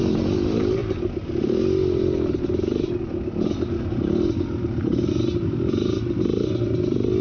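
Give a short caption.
Dirt bike engine running while riding.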